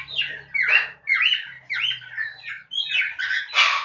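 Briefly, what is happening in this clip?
A small flock of cockatiels chirping and calling without a break.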